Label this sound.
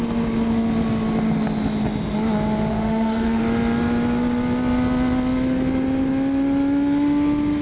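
motorcycle engine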